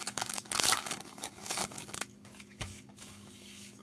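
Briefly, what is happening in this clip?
Foil Pokémon booster pack wrapper being torn open and crinkled by hand.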